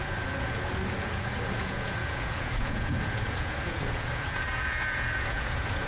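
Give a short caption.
Model railway coal hopper cars rolling over the track.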